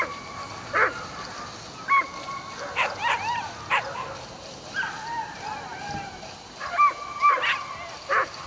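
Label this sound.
dog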